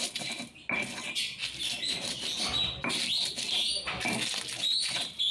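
Stone pestle (ulekan) crushing and grinding chilies, shallots and garlic on a stone mortar (cobek) for sambal: scraping and squashing with a few sharp stone-on-stone knocks.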